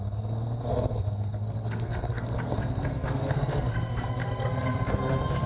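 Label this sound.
motorcycle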